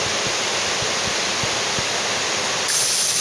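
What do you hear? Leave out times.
Waterfall: a steady rush of falling water.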